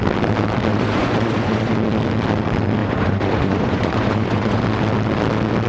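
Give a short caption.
Multi-rotor camera drone's electric motors and propellers heard up close from the on-board camera, a steady loud whirring with a low hum under a wash of propeller noise.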